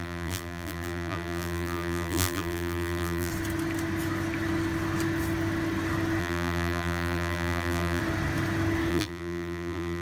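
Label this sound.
frying food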